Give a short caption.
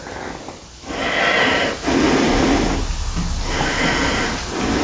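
A person breathing softly close to the microphone: several slow, faint breaths in and out.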